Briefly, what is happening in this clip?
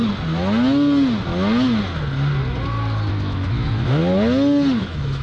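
Polaris 850 two-stroke twin snowmobile engine with SLP Stage 2 twin pipes, revved hard and let off again and again while pushing through deep powder.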